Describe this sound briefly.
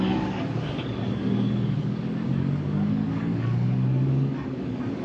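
Busy city street ambience: car and motorbike traffic running with people talking nearby.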